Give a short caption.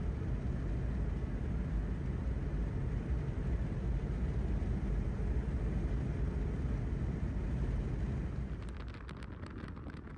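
Steady low road rumble from inside a moving car.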